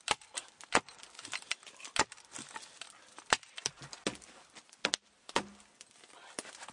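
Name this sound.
axe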